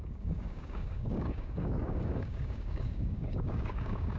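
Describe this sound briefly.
Wind rushing over a helmet-mounted action camera's microphone during a mountain bike descent on a dirt trail, with a low rumble of tyres and frequent short knocks and rattles from the bike over bumps.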